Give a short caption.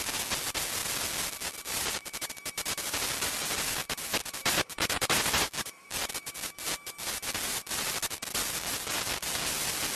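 Loud crackling static on the camera's audio track, full of rapid stuttering pops.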